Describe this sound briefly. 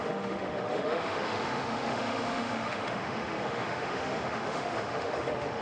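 A NABI 416.15 transit bus's Caterpillar C13 ACERT diesel engine idling steadily while the bus stands at a stop.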